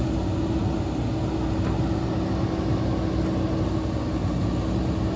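JCB 3DX backhoe loader's diesel engine running steadily under working load as the backhoe arm digs and lifts a bucket of soil, with a steady held tone in the engine note.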